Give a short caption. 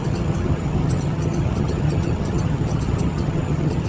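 Grooming shears snipping a Pomeranian's facial fur in quick runs of short, high clicks, over a steady low hum.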